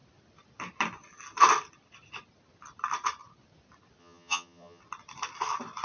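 Irregular light clicks and rattles of small screws and a screwdriver being picked up and handled on a work table, with one sharper click about four and a half seconds in.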